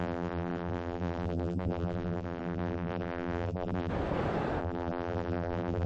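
Sea surf washing onto a pebble beach: a steady rushing noise, with a couple of faint clicks about one and a half and three and a half seconds in.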